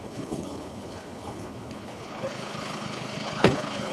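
A car's engine idling, a steady low hum that comes in about two seconds in, and one sharp thump near the end from a car door being shut.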